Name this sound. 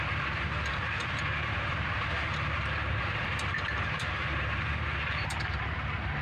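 wrench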